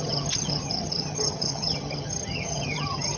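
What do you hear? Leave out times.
Insects chirping.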